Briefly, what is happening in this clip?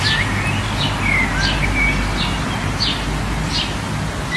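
Outdoor ambience of several birds chirping and singing.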